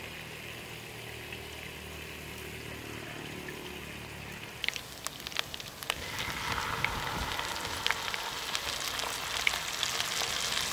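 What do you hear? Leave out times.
Hot fat sizzling steadily in a frying pan.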